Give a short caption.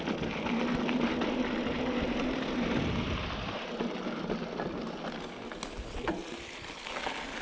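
Trek Roscoe 8 hardtail mountain bike on 27.5-plus tyres rolling down a dirt trail: tyres running over dirt and roots.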